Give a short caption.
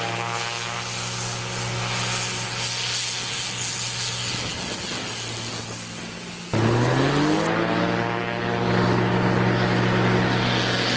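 Zenith STOL CH 750's Viking Honda car-engine conversion and propeller running steadily.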